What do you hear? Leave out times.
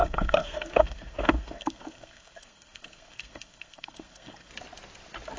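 Water sloshing and bubbling around a spearfisher's camera as it moves at the surface and underwater, in irregular surges, with a few sharp knocks of gear.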